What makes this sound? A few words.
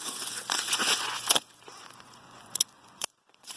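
plastic envelope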